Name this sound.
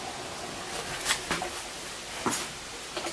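room tone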